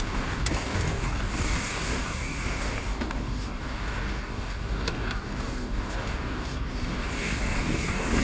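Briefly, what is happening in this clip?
Mountain bike rolling along a dirt forest singletrack: a steady low rumble of tyres and air on the handlebar-view microphone, with scattered clicks and rattles from the bike over roots and bumps.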